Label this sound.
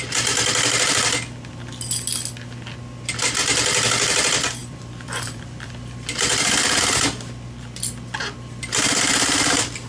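sewing machine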